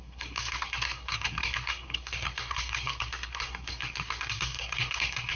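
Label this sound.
mechanical keyboard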